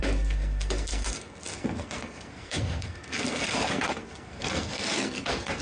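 The band's last held low note fades out in the first second or so, then scattered knocks and taps on wood follow, coming closer together toward the end.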